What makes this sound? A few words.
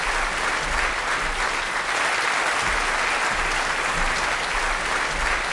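applause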